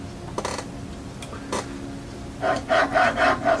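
Metal lateral slider of a camera positioning stage being slid into its dovetail track: a few short scrapes, then near the end a quick run of rasping metal-on-metal rubs as it is worked into place.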